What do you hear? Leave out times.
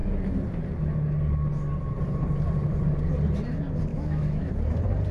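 Scania OmniCity single-deck bus heard from inside the passenger cabin while under way: a deep, continuous engine drone that shifts in pitch and strength several times as the bus drives along.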